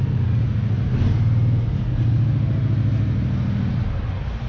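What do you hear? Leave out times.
Kubota SVL75-3 compact track loader's diesel engine idling steadily.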